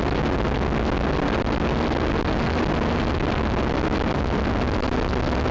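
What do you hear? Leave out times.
Syma toy quadcopter's small electric motors and propellers buzzing loudly and steadily in flight, recorded by the drone's own onboard camera.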